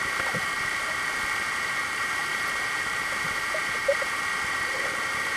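Steady underwater hiss picked up by a submerged camera, with a faint steady high hum over it and a soft knock about four seconds in.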